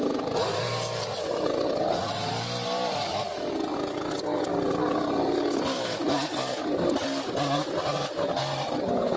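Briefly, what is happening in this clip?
New Perla Barb 62cc two-stroke chainsaw running and cutting small sticks, its revs rising and falling over and over.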